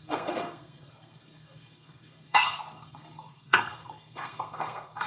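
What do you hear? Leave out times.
Bowl of chopped vegetable filling being stirred.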